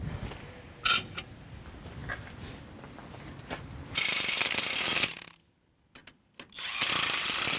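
A sharp metallic clank about a second in, then a cordless impact driver running in two bursts of about a second each, driving home the bolts of a chopping plate on a corn head's stalk roll.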